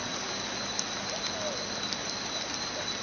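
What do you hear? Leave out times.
Tropical rainforest ambience.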